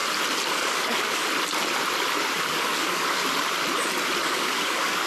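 Shallow river running over stones: a steady rushing of water.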